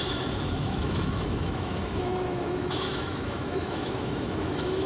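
Subway train running at speed on the track: a steady, loud low rumble of wheels on rail, broken every second or so by brief hissy crackles, with a faint thin squeal now and then.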